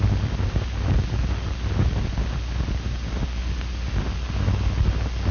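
Steady low hum and hiss of a worn old film soundtrack, with a few faint crackles and no clear sound from the scene.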